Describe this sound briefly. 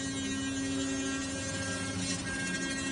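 Four-axis CNC router's spindle running with a steady hum as its cutter carves a block of white foam.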